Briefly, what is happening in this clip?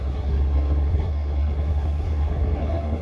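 TTC T1 subway car running through a tunnel, heard from inside the car, with a steady rumble of wheels on track.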